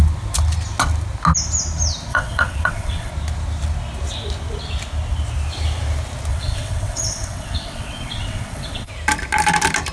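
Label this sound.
mortar and pestle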